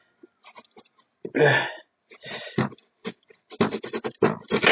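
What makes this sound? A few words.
knife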